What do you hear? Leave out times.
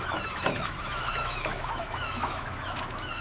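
A flock of birds calling over one another.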